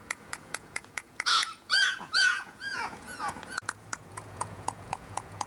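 Shiba Inu puppy giving a few short, high whimpers about one and a half to two and a half seconds in, over a faint, regular run of small squeaky clicks, about four a second.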